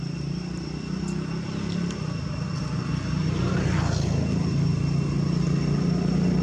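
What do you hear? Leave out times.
Engine of a passing motor vehicle.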